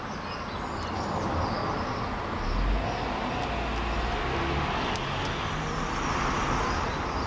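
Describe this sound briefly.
Outdoor background.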